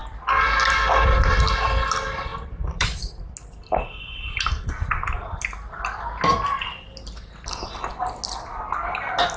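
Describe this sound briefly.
Close-miked eating: chewing and lip-smacking on mouthfuls of rice and curry, with wet squelching as rice is mixed by hand on steel plates. Many short sharp clicks run throughout.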